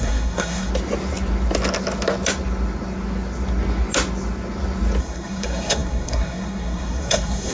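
Sharp plastic clicks from the counter-light switch of a GE Spacemaker under-cabinet radio being worked by hand. There are five clicks, some in quick pairs, the loudest about halfway through, over a low steady hum.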